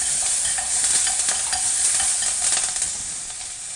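Green chillies, ginger and curry leaves sizzling in hot oil with mustard seeds and urad dal for a South Indian tempering, with scattered crackles and pops. The sizzle eases a little near the end.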